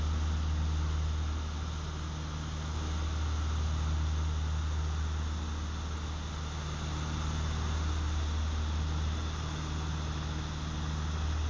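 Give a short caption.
Cabin drone of a twin-engine propeller plane's engines and propellers in cruise, a steady low hum.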